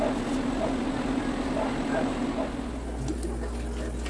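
A bird cooing several times over a steady hum; about three seconds in, the hum changes to a deeper, even drone.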